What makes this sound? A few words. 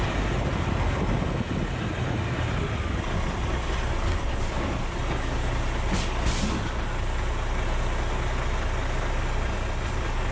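truck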